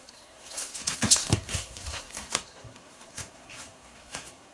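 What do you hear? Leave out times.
House cat scrabbling after a cockroach among boots and shoes.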